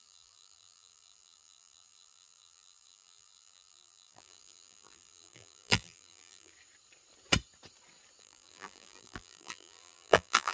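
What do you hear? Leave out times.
Steady chirring of crickets or other insects, with a few scattered knocks.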